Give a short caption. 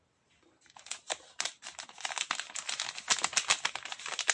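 Thin plastic food wrapper being crinkled in the hands in two spells of dense crackling.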